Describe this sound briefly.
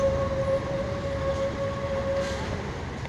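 Outdoor city-street background of traffic noise and fountain water spilling over a ledge.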